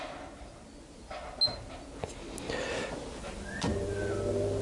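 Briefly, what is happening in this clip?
A few light clicks and knocks.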